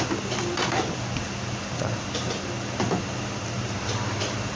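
Canon iP2770 inkjet printer being handled after its cartridges are refitted: a few sharp clicks and light knocks, about a second apart, over a low steady hum.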